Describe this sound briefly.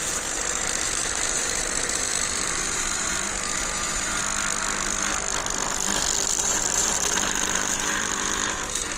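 Homemade electromagnetic oscillator engine of a paper-winged robotic insect running: its copper-wire coils drive the wings with a fast, steady mechanical rattle.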